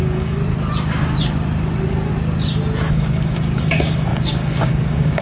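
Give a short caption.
Birds chirping with short, falling calls again and again over a steady low hum, while shredded vegetables are tossed by hand in a stainless steel bowl.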